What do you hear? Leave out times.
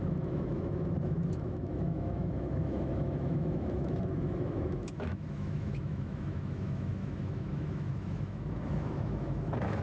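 A car driving, heard from inside the cabin.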